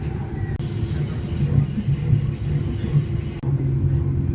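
Steady low rumble of an electric commuter train running on the rails, heard from inside the carriage. It breaks off for an instant about three and a half seconds in, then carries on.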